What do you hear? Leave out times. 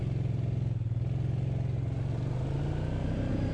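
ATV engine running at a fairly steady speed.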